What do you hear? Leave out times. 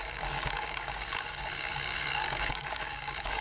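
Mountain bike riding over a leaf-covered dirt trail: continuous chain and drivetrain rattle with a ratcheting clatter over the rumble of knobby tyres on dirt.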